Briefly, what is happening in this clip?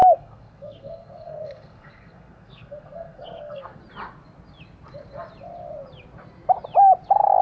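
Spotted dove cooing.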